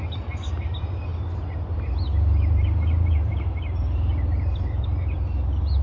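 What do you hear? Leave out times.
Birds chirping in quick repeated series over a steady low rumble of distant traffic or wind.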